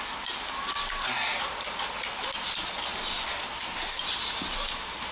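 Chopsticks clicking against the rim of a bowl while someone scoops food and eats, a scattering of light, irregular ticks.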